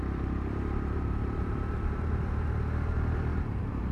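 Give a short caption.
Motorcycle engine running steadily in low gear, a constant low rumble heard from the rider's seat.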